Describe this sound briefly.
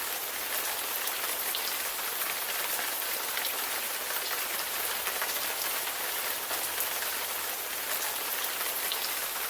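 Steady rain falling, an even hiss with a few single drops standing out now and then.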